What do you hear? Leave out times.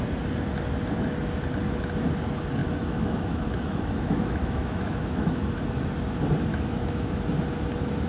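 JR Central 313-series electric train running, heard inside its front motor car.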